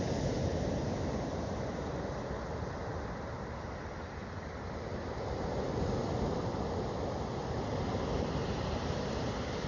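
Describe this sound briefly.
Rough storm surf breaking on a sand beach in strong wind.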